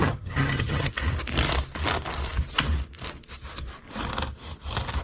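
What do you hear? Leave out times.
Crisp crackling and rustling from the crust of a homemade sourdough loaf.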